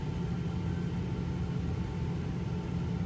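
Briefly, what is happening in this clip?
Cabin noise of a Boeing 777-200ER taxiing, heard from a window seat over the wing: a steady low rumble from its Rolls-Royce Trent engines at low power and the wheels rolling on the taxiway, with a few faint steady whining tones above it.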